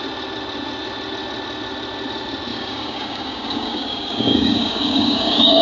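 Steady engine noise from road-building machinery at a distance, then from about five and a half seconds in the much louder running of a motor grader's diesel engine close by, with a high whine over its low drone.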